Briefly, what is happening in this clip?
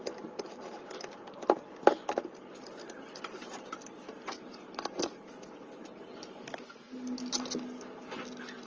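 Scattered small clicks, taps and scrapes of metal parts being handled while an electric fan's motor housing is reassembled, including a screwdriver turning the housing screws.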